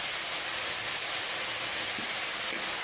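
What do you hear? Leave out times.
Shallots, tomato, garlic and curry leaves sizzling in oil in a metal pot while being sautéed, with a spatula scraping and clicking against the pot as they are stirred.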